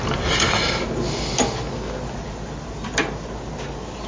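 Three faint, sharp clicks of small metal hardware, a bolt and washers being fitted by hand at a brake master cylinder mount.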